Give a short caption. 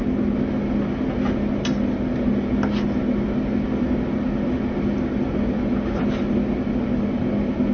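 A steady low mechanical hum of running kitchen equipment, with a few scattered faint taps of a knife on the cutting board as the brisket is sliced.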